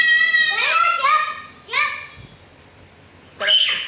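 A young child shouting in high-pitched squeals: one long held call that breaks off about a second in, a few short squeals, a pause, then another short cry near the end.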